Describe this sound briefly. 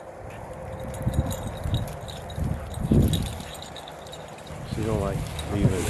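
Beagles giving tongue on a rabbit trail.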